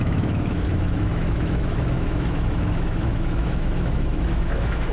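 Outboard motor on a small aluminium boat running hard at a steady pitch, driving the boat up a creek to make a run at a shallow dam.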